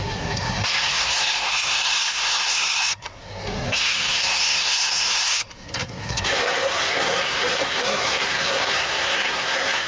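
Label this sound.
circular saw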